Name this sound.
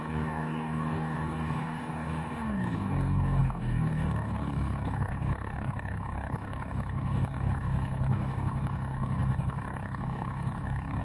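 model aircraft engine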